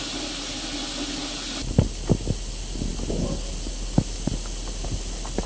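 Acid solution fizzing steadily as it eats the base metal of gold-plated connector pins, the liquid turning blue-green with dissolved copper. About one and a half seconds in it cuts to a quieter background with scattered soft low pops and gurgles.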